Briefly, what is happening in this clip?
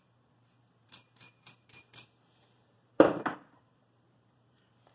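Metal telescope-mount parts being lifted and set down on a work table: a series of sharp knocks and clunks.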